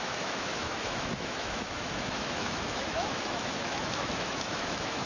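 Steady rushing of river rapids, an even roar of white water with no breaks.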